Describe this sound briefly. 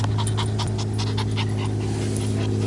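Dogs panting close by, a quick run of rhythmic breaths, over a steady low hum.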